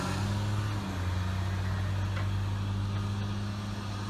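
Log Champ LC550 swing yarder's diesel engine running steadily with a low, even hum.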